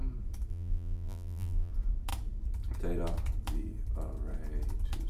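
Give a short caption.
Typing on a computer keyboard: irregular keystroke clicks, with a steady low hum underneath.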